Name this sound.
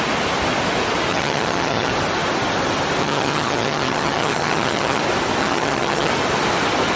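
waterfall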